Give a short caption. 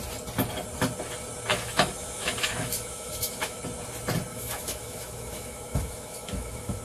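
Irregular clicks, taps and knocks of equipment being handled and fitted together while a ring light and microphone are set up.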